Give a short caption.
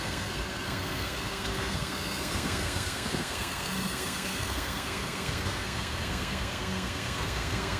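Long freight train of enclosed autorack cars rolling past.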